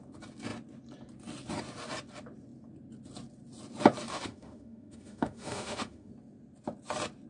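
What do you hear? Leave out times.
Chef's knife dicing onions on a white plastic cutting board: uneven knife strikes on the board mixed with longer slicing strokes through the onion.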